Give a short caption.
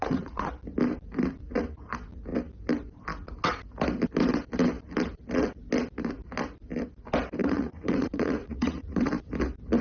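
Close-up chewing of chalk: rapid, crisp crunches from the mouth.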